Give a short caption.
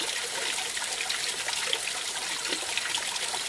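Small forest creek spilling over a low drop into a shallow pool: a steady trickle and splash of running water.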